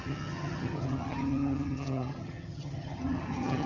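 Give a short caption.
Cattle mooing: two long, drawn-out moos.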